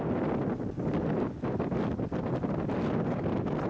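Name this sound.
motorboat engine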